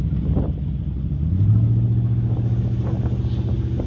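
Speedboat engine running and throttling up about one and a half seconds in, getting louder as the boat gets under way.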